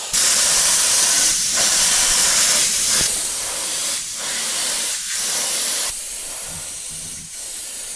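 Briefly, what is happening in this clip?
Gravity-feed airbrush spraying paint.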